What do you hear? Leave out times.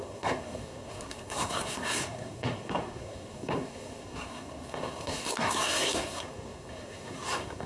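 Fresh red peppers being cut and pulled apart by hand on a plastic cutting board: scattered crisp snaps, tearing and light knocks on the board.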